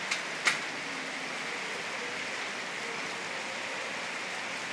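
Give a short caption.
Steady rain falling on rooftops and pavement, an even hiss.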